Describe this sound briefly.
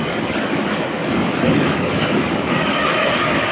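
Inside a moving 81-541.2 metro car: a steady rumble and clatter of wheels on rail.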